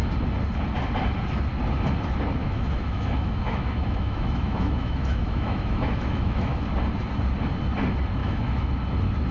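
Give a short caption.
Running noise inside the cabin of a JR West 683-series limited express electric train: a loud, steady low rumble of wheels on rail, with faint scattered clicks.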